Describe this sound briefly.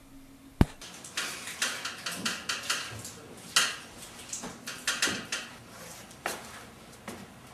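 Typewriter being typed on in bursts of rapid clattering key strikes with pauses between them.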